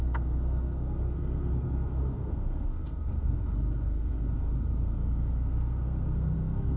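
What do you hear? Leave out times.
Mercedes Actros truck's diesel engine and road noise heard inside the cab, running steadily at driving speed.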